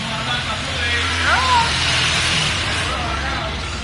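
Street sound of a motor vehicle engine running, a steady low hum, under people's voices, with a brief high sliding tone that rises and falls about one and a half seconds in.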